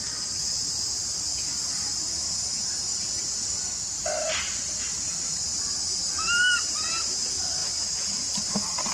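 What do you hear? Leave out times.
Steady high-pitched drone of insects.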